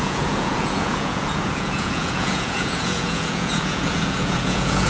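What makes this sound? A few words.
propeller plane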